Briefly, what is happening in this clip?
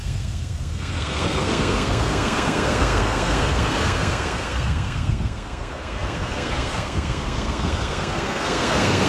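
Small waves breaking and washing up a sandy beach, with wind buffeting the microphone.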